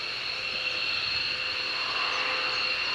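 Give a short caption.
An F-15's twin turbofan engines whining steadily on landing approach, slowly growing louder as the jet nears.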